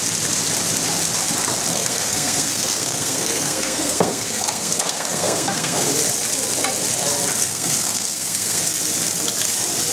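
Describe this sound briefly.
Thick beef steaks sizzling on a hot ridged grill pan: a steady hiss.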